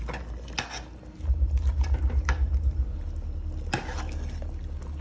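Spoon stirring a stainless-steel pot of stew peas full of liquid and chopped vegetables, with several sharp clinks and knocks against the pot. A low, fast-fluttering rumble runs for about a second and a half, starting about a second in.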